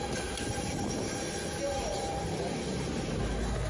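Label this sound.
bicycle ride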